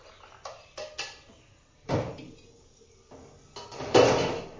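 Steel kitchen utensils knocking: a few light taps, then two loud clanks of a steel saucepan and its lid being set on a gas stove, about one and a half seconds in and about three and a half seconds in, the second ringing briefly.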